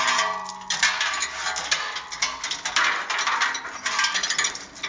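Hand ratchet worked in repeated strokes, rapid metallic clicking in several bursts.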